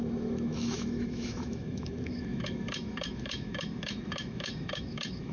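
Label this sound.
clicks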